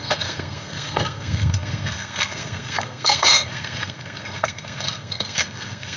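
Pans, dishes and glasses clinking and knocking as they are set down on a table: a scattering of sharp clinks, with the loudest pair about halfway through.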